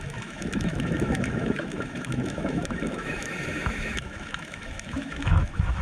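A scuba diver's breathing heard underwater: a gurgling rush of exhaled bubbles, a short hiss from the regulator about halfway through, and a dull thump near the end.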